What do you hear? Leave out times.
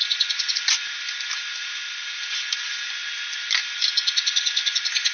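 Scissors cutting through shirt fabric in several runs of quick snips, each run ending in a sharper snap, with quiet pauses between runs while the fabric is handled.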